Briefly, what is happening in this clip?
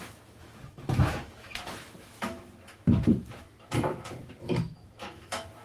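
A wooden spoon stirring thick chicken stew in a stainless steel pot: soft wet squelches and light taps against the pot over a low steady hum.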